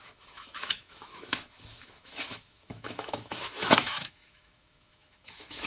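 Cardboard packaging being handled: an inner cardboard tray scraping and sliding out of its box in a run of rustling scrapes, loudest about four seconds in, then a short pause before one more scrape near the end.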